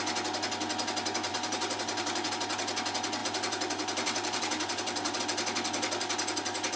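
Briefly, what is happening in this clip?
Milling machine running steadily with a steady low hum and higher whine from its drive, spinning a shop-made single-point cutter (a 6 mm high-speed steel bit in a cross-drilled bar) as it is fed down into a block of wood.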